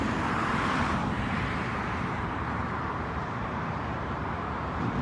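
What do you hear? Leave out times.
Road traffic: cars passing one after another, four in turn swelling and fading over a steady background rumble.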